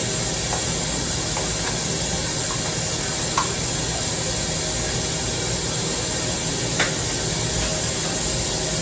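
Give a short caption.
Steady hiss of food cooking and steaming on an electric stovetop, with a few faint light clicks scattered through it.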